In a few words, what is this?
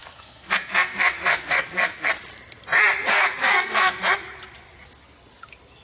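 duck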